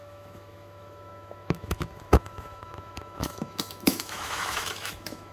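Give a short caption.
Handling noise.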